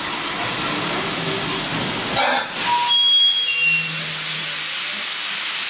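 Saddle-tank steam locomotive standing with a loud, steady hiss of escaping steam. A short, sharper burst of noise comes about two and a half seconds in.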